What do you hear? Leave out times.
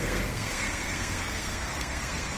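Street traffic on wet paving: cars passing with tyres hissing on the wet road over a low engine rumble.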